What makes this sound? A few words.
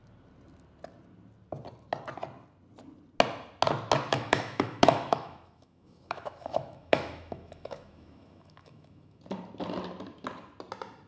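food chopper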